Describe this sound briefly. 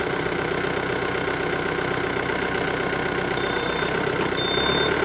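Yanmar compact tractor's diesel engine running steadily, its pitch shifting slightly as the front-loader grapple carries and sets down a saw log.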